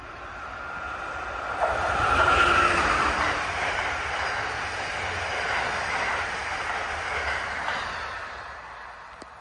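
Amtrak passenger train of Amfleet coaches passing by on the track beside the platform. The rush of wheels on rail builds, jumps to its loudest about one and a half seconds in, holds as the coaches go by, then fades near the end.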